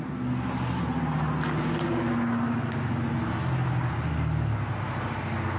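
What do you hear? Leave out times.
A motor vehicle passing.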